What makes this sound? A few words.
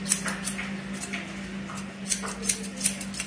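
scissors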